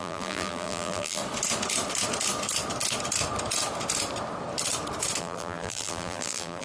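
Ratchet buckle on a Tentsile DUO tree tent's webbing anchor strap being cranked, its pawl giving a run of sharp clicks, about three a second with a short pause partway, as the strap is drawn tight to tension the whole tent.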